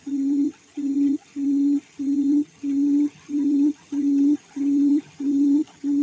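Quail call played through a loudspeaker as a trap lure: one low, steady hooting note repeated evenly, about three notes every two seconds.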